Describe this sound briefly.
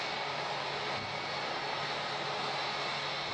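Airbus A320-232's IAE V2500 turbofan engines at taxi idle: a steady jet whine with a thin, even high tone over a broad rush.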